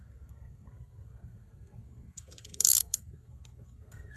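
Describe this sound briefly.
Small gel polish bottles handled in the fingers.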